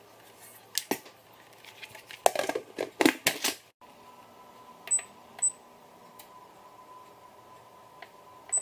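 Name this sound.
pressure cooker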